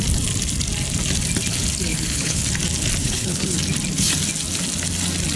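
Catfish pieces frying in hot oil in a pan over an open wood fire: a steady sizzle with fine crackles, over a low rumble.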